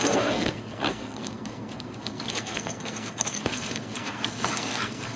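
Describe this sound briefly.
Zippers of a Dakine Mission Photo 25L nylon backpack being pulled closed, with the fabric rustling as the bag is handled and small clinks of the metal zipper pulls.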